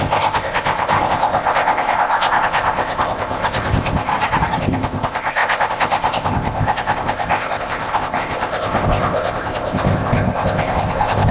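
Steam train running along the line: a steady hiss with fast, even clatter. It cuts off suddenly near the end.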